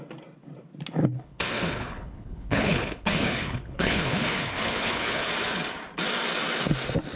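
Lenoxx electric hand blender with its chopper bowl, grinding cocoa powder, milk powder and peanut butter into a thick paste. It starts with a few handling clicks, then runs in several short pulses and one longer run of about two seconds, its motor pitch wavering, before it stops near the end.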